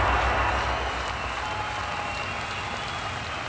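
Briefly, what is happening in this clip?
Crowd applause fading out steadily.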